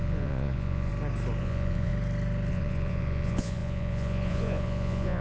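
Tractor diesel engine idling steadily, with one sharp click about three seconds in.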